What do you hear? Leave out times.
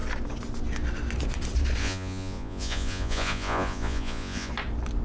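Glossy magazine pages being turned and handled: paper rustling and crinkling in several short, scattered bursts as the pages are flipped.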